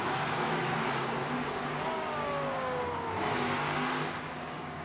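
Monster truck engines, supercharged V8s, revving hard on a dirt arena track. A strong engine note falls in pitch about two seconds in as a truck lets off.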